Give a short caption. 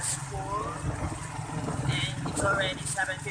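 Motorcycle engine of a tricycle running with a steady low hum, heard from inside the sidecar.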